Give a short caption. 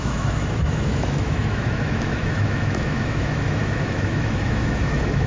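Interior running noise of an R160 Kawasaki subway car moving: a steady low rumble of wheels on rail.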